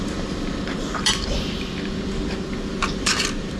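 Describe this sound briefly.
A few separate sharp clicks and light taps as small things are handled on a table, over a steady low hum.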